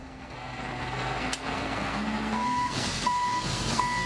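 Wheel loader's diesel engine running, with its reversing alarm starting about two and a half seconds in: a single tone beeping about once every two-thirds of a second.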